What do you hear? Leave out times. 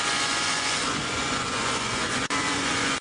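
Sport motorcycle engine heard from on board at track speed, revs climbing and falling through the gears with sudden drops at the shifts and a long slow fall and rise through the corners. A steady rush of wind runs underneath.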